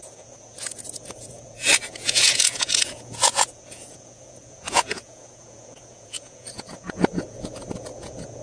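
Small plastic toy containers handled: a sharp click about two seconds in, followed by a short rattling burst, then more sharp clicks. Near the end come lighter ticks and a few soft crackles as fingers press into glitter on the slime.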